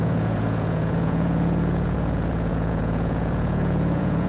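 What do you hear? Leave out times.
Steady drone of the Scottish Aviation Twin Pioneer's two Alvis Leonides radial engines and propellers in flight, heard inside the cabin as a loud, even hum.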